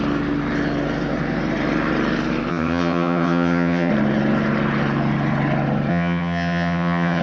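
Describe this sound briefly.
US Army Eurocopter UH-72A Lakota helicopter, with twin turboshaft engines, flying away. Its rotor and turbine sound holds steady.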